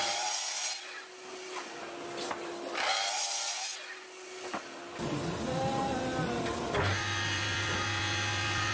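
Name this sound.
jointer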